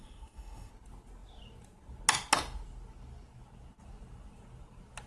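Claw hammer knocking against a door frame as the door molding is pried off: two sharp knocks about two seconds in, a quarter second apart, and a lighter tick near the end.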